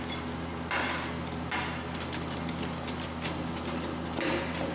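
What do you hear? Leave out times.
Steady hum of a rolled ice cream machine's cold plate refrigeration, with metal spatulas clinking and scraping on the steel plate.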